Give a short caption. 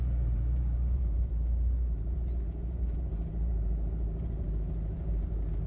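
Engine and road noise heard from inside a moving vehicle's cab: a steady low drone.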